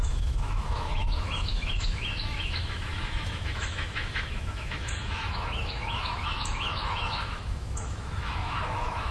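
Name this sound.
birds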